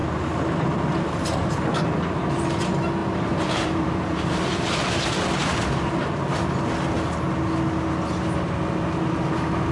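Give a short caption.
Tracked excavator's diesel engine running steadily while its bucket tears into a wooden roof frame, with repeated cracks, splintering and crashes of breaking lumber and debris.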